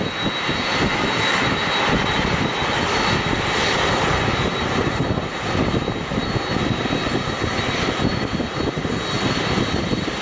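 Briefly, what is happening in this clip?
Jet engines of a Boeing 747-400D running at taxi power: a steady rush with a thin, high, steady whine on top.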